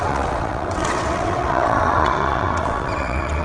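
Badminton racket smashing a shuttlecock with a sharp crack right at the start, then a few lighter knocks of shuttle and racket and short squeaks of court shoes on the sports floor.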